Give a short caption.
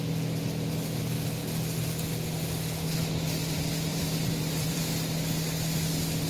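PDQ LaserWash 360 Plus touchless car wash heard from inside the car: water spray hissing and pattering on the glass and body over a steady machine hum.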